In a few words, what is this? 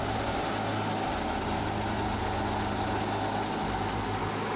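wheat thresher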